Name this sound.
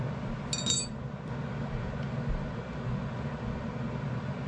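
hex key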